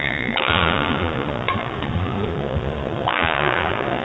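Two short swishing sounds, about three seconds apart, over a quiet hall, with a faint click between them.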